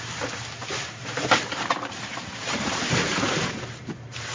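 Rummaging through dumpster contents: rustling and handling noise broken by several sharp knocks and clatters.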